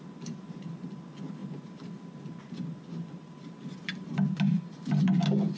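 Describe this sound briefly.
Hand work on the Mercedes SLK230 Vario roof's flip-shelf mechanism.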